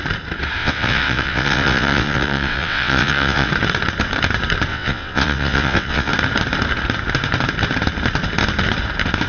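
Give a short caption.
Aerial fireworks shells bursting.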